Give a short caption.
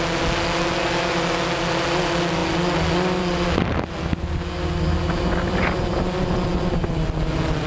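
A small multirotor drone's motors and propellers running steadily, heard from its own onboard camera, with a hum whose pitch wavers slightly as it manoeuvres, under a hiss of wind.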